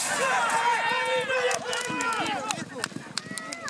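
Racehorses breaking from a starting gate: a sudden loud clatter as the stall doors fly open, then many people shouting, with sharp knocks scattered throughout.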